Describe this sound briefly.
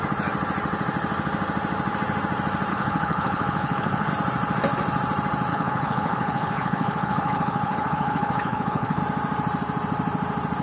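Motor of a long wooden river boat running steadily at an even pitch as it crosses the river, slowly fading as it moves away.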